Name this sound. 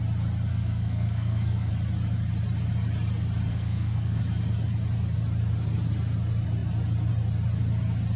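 motor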